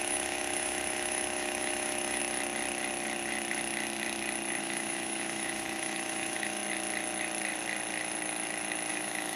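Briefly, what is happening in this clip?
Small two-cylinder desktop Stirling engine running, a fast rhythmic mechanical clatter of its pistons, flywheel and belt-driven generator. It slowly drops in pitch and gets quieter as the engine coasts down on leftover heat with its alcohol burner out.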